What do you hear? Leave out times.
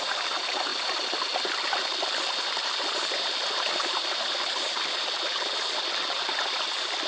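Creek water rushing steadily over rocky cascades. Above it, cicadas and other insects buzz high-pitched.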